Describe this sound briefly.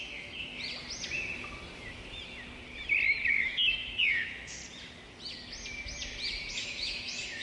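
Birds chirping and singing.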